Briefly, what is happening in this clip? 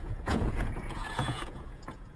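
Car swerving off a snowy road into a roadside snowbank.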